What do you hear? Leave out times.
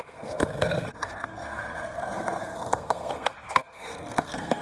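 Skateboards rolling on street asphalt, with several sharp clacks of tails popping and boards landing as tricks are done.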